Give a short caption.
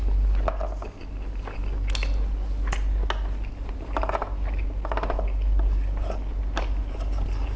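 Close-miked chewing of soft durian sticky rice in sweet coconut sauce: wet mouth clicks and smacks, with a few louder sharp sounds from the wooden spoon and mouth, over a steady low hum.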